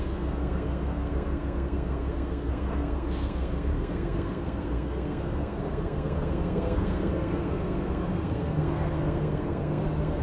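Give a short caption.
Cabin sound inside a 2006 Orion VII diesel bus: the Cummins ISL9 straight-six and Allison B400R automatic transmission run steadily as the bus drives.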